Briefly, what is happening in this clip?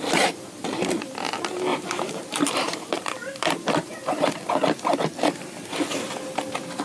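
Plastic and cardboard toy packaging being handled and opened by hand: irregular clicks, knocks and crinkling, with a few sharper knocks.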